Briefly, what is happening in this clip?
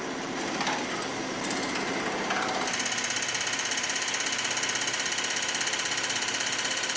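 Pullmax-style reciprocating power hammer running, its rounded die hammering rapidly on a sheet-metal panel.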